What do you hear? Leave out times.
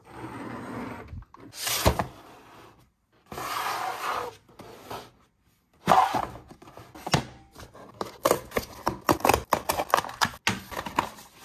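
Hands handling plastic toy parts and a cardboard box, making rubbing and sliding sounds.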